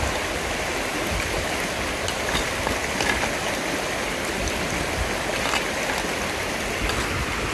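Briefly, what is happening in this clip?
Steady rushing of a stream.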